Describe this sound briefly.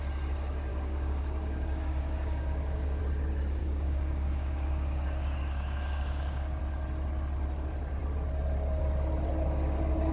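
GMC C7500 asphalt distributor truck's engine idling steadily.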